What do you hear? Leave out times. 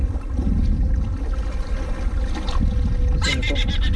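Steady wind rumble on the microphone over lapping water.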